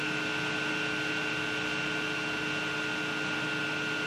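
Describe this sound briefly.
Horizontal Francis water turbines and their generators running steadily: a constant hum made of several fixed tones over a rushing noise of water and cooling air.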